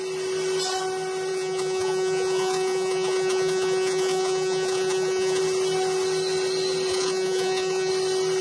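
CNC router spindle running with a steady whine as its small end mill cuts into a wooden baluster turned on the machine's rotary axis, with an even hiss of cutting and a faint regular pulsing underneath.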